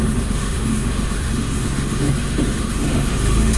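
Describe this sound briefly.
A car tyre rolls slowly over objects on concrete, over the steady low rumble of the car.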